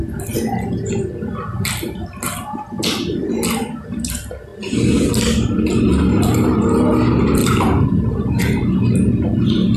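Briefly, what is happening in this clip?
Eating rice and chicken curry by hand: wet squishing of fingers mixing rice into the gravy, and chewing, with many short wet clicks throughout.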